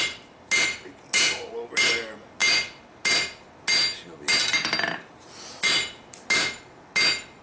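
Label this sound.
hammer on anvil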